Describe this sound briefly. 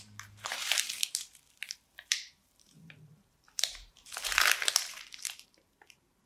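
Clear plastic bag crinkling and crunching as a hand squeezes a slime-filled mesh scrub sponge inside it, in irregular bursts with short pauses between squeezes.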